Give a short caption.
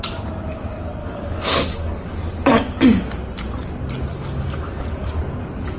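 Person eating fried noodles.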